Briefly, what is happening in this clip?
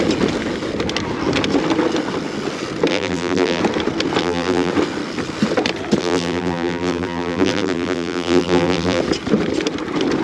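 Mountain bike descending a rough enduro trail full of roots and stones: a continuous rush of tyre and trail noise with frequent short knocks and rattles from the bike as it hits roots and rocks.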